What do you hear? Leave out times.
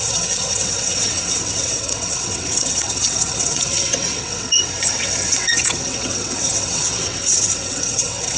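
Chopsticks stirring flour and water into a batter in a bowl: a soft, wet squishing, with a sharp click now and then as the chopsticks hit the bowl.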